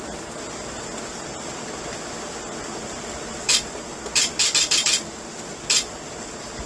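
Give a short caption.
Steady rain falling, with loud, sharp taps at irregular moments.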